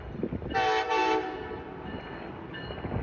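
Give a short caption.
Siemens SC-44 Charger diesel locomotive sounding its horn.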